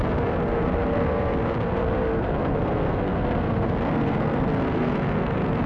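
Motor scooter engine running on the move, buried in heavy wind and road rumble on the microphone, with a steady engine note that dips slightly in pitch.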